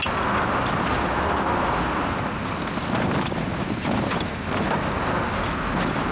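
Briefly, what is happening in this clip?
Heavy polycotton tent canvas rustling and shifting in slow swells as someone moves about underneath it, with scattered clicks and knocks. A steady high insect drone runs underneath.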